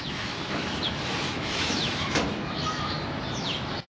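Birds chirping faintly outdoors: a handful of short, high, downward-sliding chirps spread over a few seconds, over a steady low background hiss.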